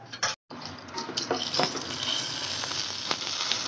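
Mustard seeds, cumin, chana dal and urad dal sizzling in hot oil in a kadai, a tempering (tadka) for the masala, with scattered sharp pops. The sound cuts out briefly about half a second in, then the sizzle returns steadier.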